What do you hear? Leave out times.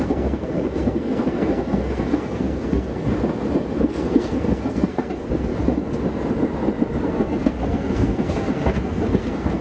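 An R46 New York City subway train running past on elevated track, its steel wheels clattering over the rail joints in a loud, steady rumble.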